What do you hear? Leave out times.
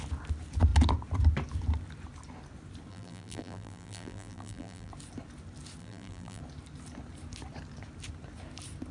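Akita dog gnawing on a deer bone.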